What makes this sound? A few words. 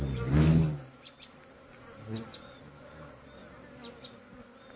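insects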